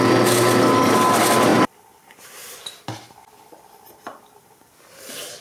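A drill press running steadily, its countersink bit cutting into a plywood block, stops abruptly about two seconds in. After that, plywood pieces are slid and set down on a wooden bench with a few light knocks.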